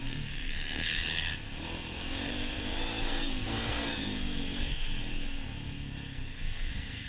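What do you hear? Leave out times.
Honda CRF250F's single-cylinder four-stroke engine under hard riding off-road, its pitch rising and falling again and again as the throttle is worked, with knocks and clatter from the bike over rough trail.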